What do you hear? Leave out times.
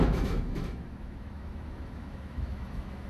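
Forklift working inside a steel shipping container.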